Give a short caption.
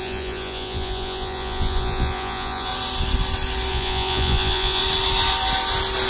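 Ryobi 1800 PSI electric pressure washer running steadily with a high whine, its water spraying from the soap tip.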